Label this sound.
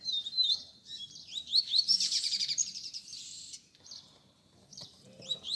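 seedeater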